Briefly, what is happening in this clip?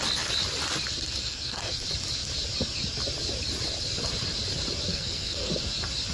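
Steady outdoor insect chorus, a high hiss with a fast pulsing trill.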